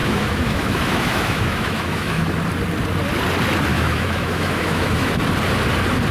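Sea waves washing in, a steady hiss that swells and eases slowly, with some wind on the microphone.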